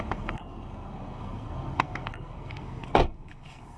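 A few light clicks and knocks over a steady low rumble, then one loud thump about three seconds in.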